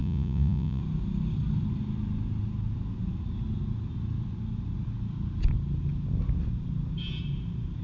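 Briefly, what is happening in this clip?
Steady low rumble of outdoor background noise.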